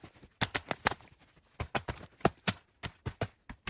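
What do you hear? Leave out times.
Dead branches being snapped and knocked off a log: several quick runs of sharp cracks and knocks, three or four at a time.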